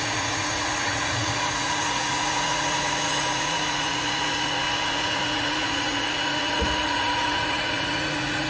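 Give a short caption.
Single-spindle CNC wood lathe milling a wooden billiard cue blank.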